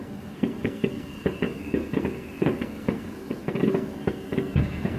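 Aerial fireworks shells bursting in an irregular run of bangs and crackles, two or three a second, with one heavier boom near the end. A thin high whistle, sagging slightly in pitch, sounds twice for a couple of seconds each time.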